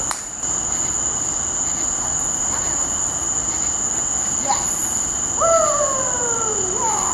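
Steady high-pitched chorus of night insects such as crickets, with a few sharp clicks at the start. About five and a half seconds in, a drawn-out voice slides down in pitch for about two seconds, then turns briefly upward.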